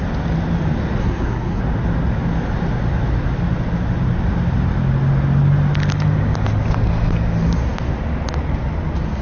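Calico cat eating chunks of wet fish food off a paper plate: a run of small, sharp wet clicks of chewing and licking from about five and a half seconds in, one near the middle of the run the loudest, over a steady low rumble of traffic.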